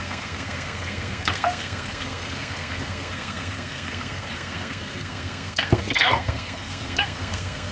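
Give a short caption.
Kitchen tap running steadily onto dishes in a stainless-steel sink as they are hand-washed, with a few clinks of crockery.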